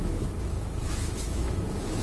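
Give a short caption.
Large truck's engine running, heard from inside the cab as the truck drives slowly: a low, steady sound, not very loud.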